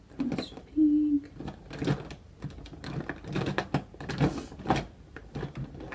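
Makeup products and their packaging handled on a tabletop: an irregular string of light clicks, taps and rustles, with a short steady tone about a second in.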